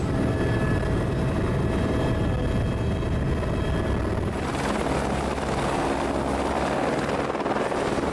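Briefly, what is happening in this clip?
Helicopter running close by: turbine whine over heavy rotor noise, steady and loud.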